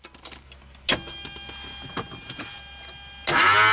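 Switch clicks on a Cessna 172SP's instrument panel, with a sharp click about a second in followed by faint steady electrical tones. Near the end a loud click and an electric motor starts up and settles into a loud steady buzzing hum: the electric auxiliary fuel pump running to prime the fuel-injected Lycoming IO-360 for a cold start.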